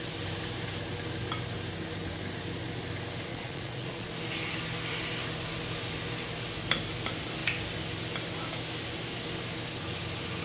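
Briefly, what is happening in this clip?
Marinated steaks sizzling in butter and olive oil in a hot skillet, a steady hiss over a low hum. A few sharp clinks of a utensil against the pan break in.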